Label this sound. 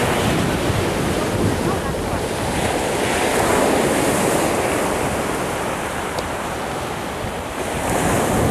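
ocean waves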